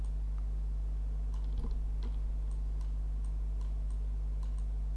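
Scattered, irregular computer mouse and keyboard clicks over a steady low hum.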